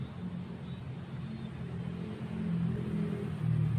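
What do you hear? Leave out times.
Street traffic sound picked up by a smartphone's microphone while walking at night.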